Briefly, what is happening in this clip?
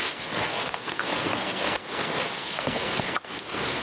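A kitchen knife cutting napa cabbage and other vegetables on a wooden cutting board: continuous crunching and rustling, broken by many brief pauses.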